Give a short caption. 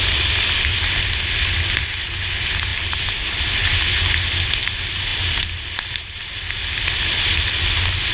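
Steady hiss of heavy rain and tyre spray on a wet road over a low wind rumble, heard from a camera on a moving Yamaha T-Max 530 scooter.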